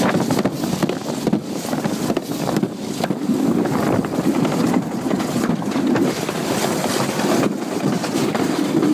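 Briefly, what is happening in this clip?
Alpine slide sled running down the track: a continuous rattling rumble dotted with clicks and knocks, with wind buffeting the microphone.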